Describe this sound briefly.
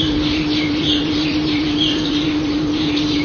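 Samsung 8 kg top-load fully automatic washing machine in its spin cycle, the drum turning below full speed with a steady hum.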